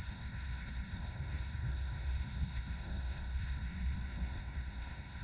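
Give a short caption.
Cicadas shrilling in a steady, high-pitched chorus that swells and eases a few times.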